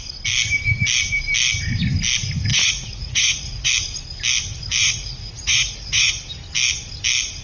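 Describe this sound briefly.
An animal calling over and over.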